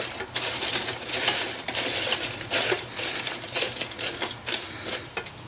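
Lump charcoal pieces clinking and clattering as they go into a charcoal basket. The rattle is dense and uneven, thinning out near the end.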